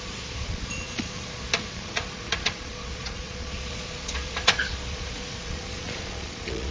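A steel screwdriver clinking and tapping against the sheet-metal chassis and screws of an opened HP LaserJet 1010 laser printer: a string of sharp metallic clicks, some ringing briefly, the loudest about four and a half seconds in, over a faint steady hum.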